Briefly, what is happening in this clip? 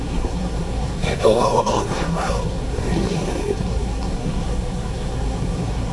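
Steady road and engine noise inside a vehicle cruising at highway speed, heavy in the low end.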